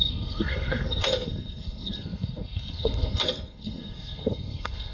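Sledgehammer striking a log being split for firewood: two heavy blows about two seconds apart, each with a short metallic ring.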